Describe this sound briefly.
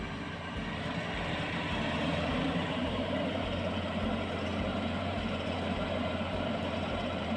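Yanmar YH850 rice combine harvester running.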